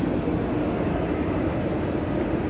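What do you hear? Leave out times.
Steady rumble and hum of a train running in a large, echoing railway station hall.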